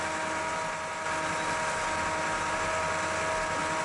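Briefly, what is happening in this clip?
McKeen motor car No. 22 running steadily as it rolls along the track, heard from inside the car: an even engine hum with a steady whine of several tones over it.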